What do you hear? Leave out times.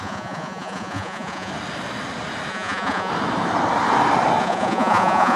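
Road noise of a car driving.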